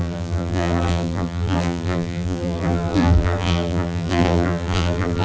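Table tennis rally: the celluloid ball clicks sharply off the bats and the table in a quick, uneven series that runs for several seconds.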